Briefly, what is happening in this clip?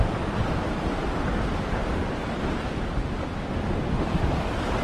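Small waves washing up on a sandy beach, with wind rumbling on the microphone.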